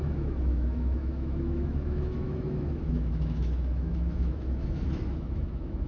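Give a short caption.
2008 MAN 16.240 Designline bus driving, heard from inside the cabin: a steady low rumble of the diesel engine and road.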